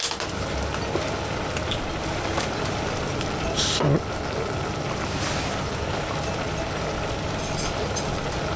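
Steady hiss from pans on a stovetop, with a sharp bump about three and a half seconds in.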